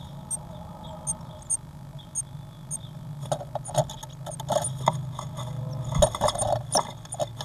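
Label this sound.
bird in nest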